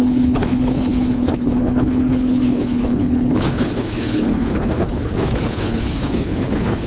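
Outboard motor on a 17-foot aluminum boat running through rough, choppy water, with heavy wind buffeting the microphone and waves splashing against the hull. The motor's steady drone becomes unsteady and wavering about three and a half seconds in.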